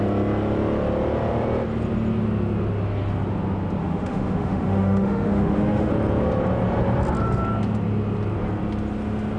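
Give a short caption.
BMW E46 M3's 3.2-litre straight-six heard from inside the cabin, driven hard on track.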